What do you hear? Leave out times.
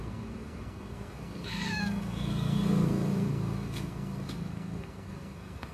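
Orange-and-white domestic cat meowing a few times while its back is patted.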